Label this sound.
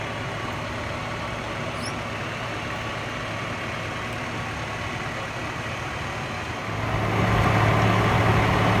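boat engine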